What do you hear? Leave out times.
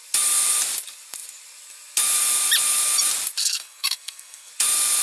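Logan 920 metal lathe turning a wooden pulley blank while a tool bit cuts steps into the wood, heard as three bursts of cutting noise with a steady thin whine and short squeaks. The bursts start and stop abruptly, with near silence between them.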